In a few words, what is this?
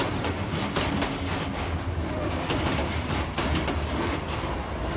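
train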